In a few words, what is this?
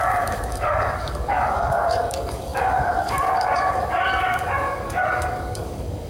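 hound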